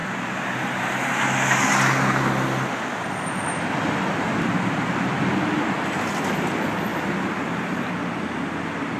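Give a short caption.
City street traffic: a steady wash of passing cars.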